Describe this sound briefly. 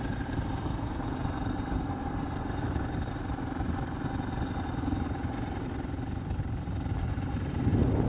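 Motorcycle running at speed with heavy wind buffeting the microphone, a dense fluttering rush.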